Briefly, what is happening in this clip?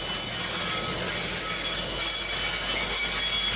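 Diesel-hauled train passing, with wheels squealing on the rails in short high-pitched squeals that come and go over a steady low rumble.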